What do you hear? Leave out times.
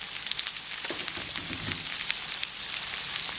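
Vegetables and chicken liver sizzling in oil in a wok while a wooden spatula stirs them.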